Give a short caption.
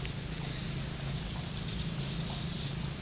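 Riverbank ambience.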